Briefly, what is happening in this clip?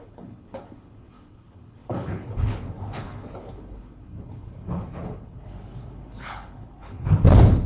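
Kittens playing: scattered small knocks and scuffles as they clamber over and jump off a cardboard play house.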